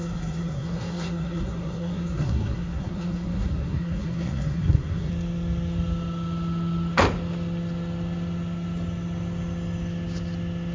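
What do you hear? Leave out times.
Rear-loading garbage truck idling with a steady low hum, broken by a few sharp knocks and thuds as cardboard boxes and furniture are handled and dropped into a cart.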